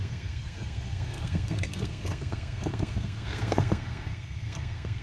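Scattered small clicks and knocks of hands handling and positioning a work light, over a steady low hum.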